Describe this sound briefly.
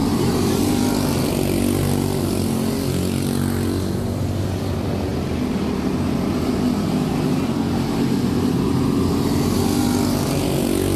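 A field of quarter midget race cars with single-cylinder Briggs & Stratton Animal four-stroke engines running flat out around the track.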